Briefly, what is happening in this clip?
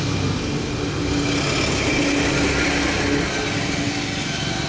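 Engine-yard sound around an Eicher single-cylinder diesel engine.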